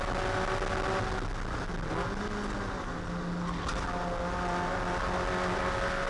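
Spec Miata's 1.8-litre four-cylinder engine running hard at race pace. The engine note dips about one and a half seconds in, then climbs slowly as the car pulls.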